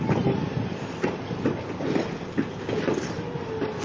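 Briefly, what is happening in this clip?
Open-air passenger cars of a passing train rolling along the track, wheels clicking and clanking irregularly over rail joints over a steady low rumble.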